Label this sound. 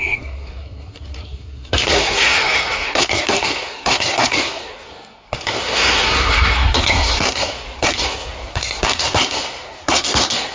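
rifle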